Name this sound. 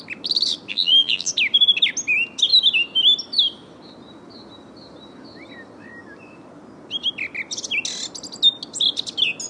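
songbird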